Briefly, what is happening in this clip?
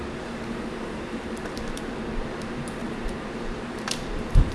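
Boiled crawfish shells being cracked and peeled by hand, in scattered sharp crackles and snaps, with a few dull knocks in between. A box fan hums steadily underneath.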